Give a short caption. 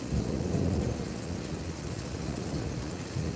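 Rolling thunder over steady rain.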